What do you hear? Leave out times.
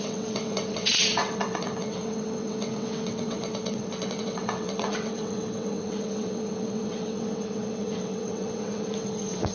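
Steel spoon clinking and scraping against steel plates and a steel bowl as cooked rice is served.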